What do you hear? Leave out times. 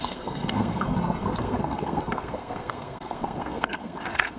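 Muffled rumble and gurgle of water around a submerged camera.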